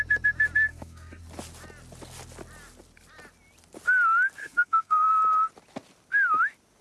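A person whistling to call a dog. It starts with a quick run of short whistle pips, then comes a few longer warbling whistles that dip and rise, and one held note.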